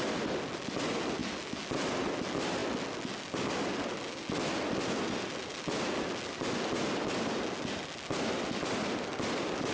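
Aerial fireworks display going off in a dense, continuous barrage of bangs and crackle. Fresh loud bursts hit about three, five and a half and seven and a half seconds in.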